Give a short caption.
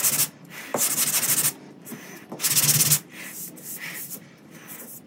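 Hand sanding of cured body filler over a Chevy C10 cab seam with a sanding block.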